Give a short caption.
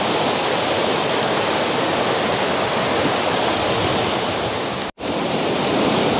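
Rushing water of the East Lyn River where another stream joins it.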